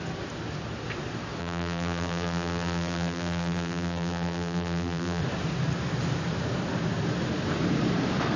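Steady road traffic noise with a few faint clicks.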